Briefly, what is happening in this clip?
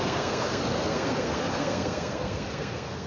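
Atlantic Ocean surf.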